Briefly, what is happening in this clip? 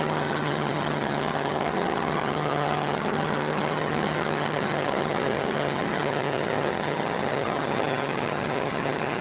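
Vintage Brockway heavy trucks driving past one after another, their engines running steadily.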